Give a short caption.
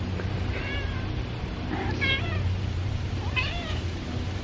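Domestic cat meowing repeatedly.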